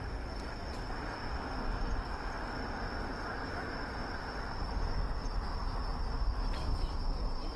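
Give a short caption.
Low, steady rumble of wind and tyre noise from a moving bicycle, with a continuous high-pitched trill of summer insects holding one even pitch throughout.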